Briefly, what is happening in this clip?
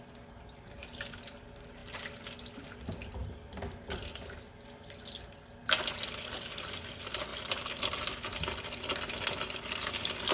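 Tap water running into a kitchen sink and over a piece of salmon being rinsed by hand.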